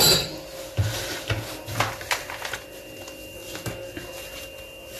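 A ceramic canister set down on a stone countertop with one sharp clunk, followed by a few faint knocks as a hand blender and its cord are handled on the counter.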